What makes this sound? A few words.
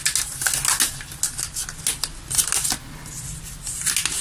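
plastic film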